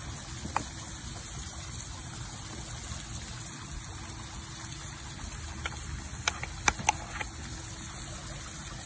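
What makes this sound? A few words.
hiss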